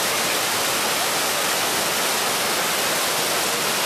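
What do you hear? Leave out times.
The Keila-Joa waterfall on the Keila River pouring into foaming water below, a loud, steady rushing that does not change.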